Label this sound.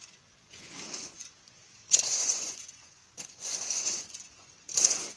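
rake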